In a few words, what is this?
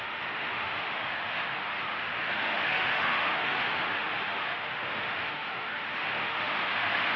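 noise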